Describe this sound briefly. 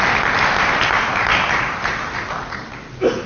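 Audience applauding a speaker's welcome.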